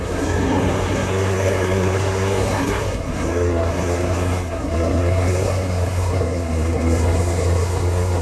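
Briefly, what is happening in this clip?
Caterpillar 12M motor grader's diesel engine running under load as its blade spreads stony fill.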